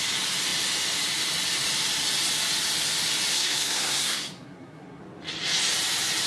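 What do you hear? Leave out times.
Aerosol shaving cream can spraying foam in two long, steady hisses.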